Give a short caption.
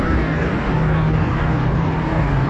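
Steady rush of wind and road noise while riding a bicycle along a city road.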